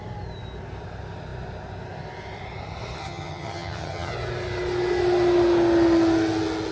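Electric RC F4U-1A Corsair model's brushless motor and 14x10 three-blade propeller whining on a flypass. It grows louder to a peak about five and a half seconds in, and its tone drops slightly in pitch as the model goes by.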